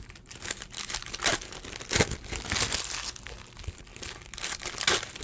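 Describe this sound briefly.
Foil trading-card pack wrappers crinkling in irregular bursts as they are handled and torn open by hand.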